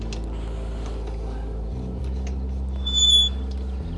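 Stainless-steel kayak holder being tilted on its knob-loosened pivot: light clicks of handling, then about three seconds in a short, high-pitched metallic squeak. A steady low hum runs underneath.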